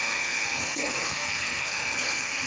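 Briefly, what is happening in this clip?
Vegetable curry frying in a metal kadai with a steady sizzle, while a spoon stirs and scrapes through it, clinking against the pan a few times.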